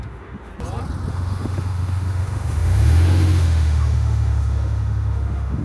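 Porsche 964-generation 911's air-cooled flat-six running as the car drives slowly past, a steady low engine note. It starts about half a second in, grows louder around two and a half seconds in and cuts off abruptly near the end.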